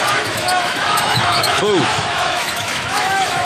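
Basketball being dribbled on a hardwood court, with steady arena background noise.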